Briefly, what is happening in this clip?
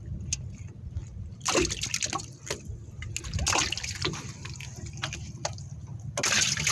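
Freshly caught live mackerel splashing and sloshing in the water of a boat's live well, in three short bursts.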